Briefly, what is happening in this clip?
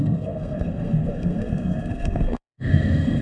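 Underwater sound picked up by a GoPro Hero 7 Black on a scuba dive: a steady low rumble of water around the camera.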